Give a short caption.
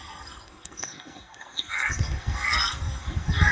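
Birds chirping and calling in short, repeated notes and brief wavering phrases.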